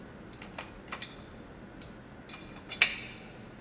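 Light metallic clicks and ticks as an electric actuator is seated on a patient lift's boom, with one much louder clank about three seconds in that rings briefly.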